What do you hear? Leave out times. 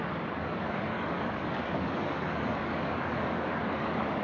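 Diesel commuter railcar set running through a rail yard.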